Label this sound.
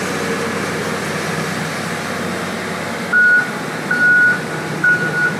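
excavator alarm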